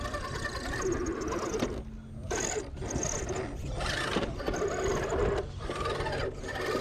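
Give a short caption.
Scale RC rock crawler's electric motor and drivetrain whining as it climbs over boulders, with tyres scrabbling on rock.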